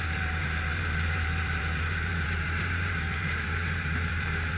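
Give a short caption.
Bobcat skid-steer loader's engine running at a steady pitch as it plows snow, heard from the operator's cab.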